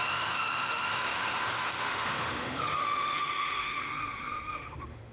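Ford F-150 pickup doing a burnout: the rear tyre spins on pavement with a steady high tyre squeal over the running engine. The squeal drops slightly in pitch about two and a half seconds in and cuts off near the end.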